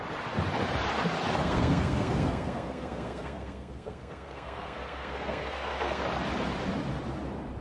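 Sea waves surging into a narrow rocky gully and splashing against the rock walls, swelling and ebbing twice. Wind rumbles on the microphone throughout.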